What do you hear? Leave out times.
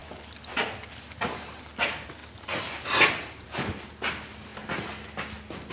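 Footsteps and the rustle of clothing as two people move and handle a raincoat.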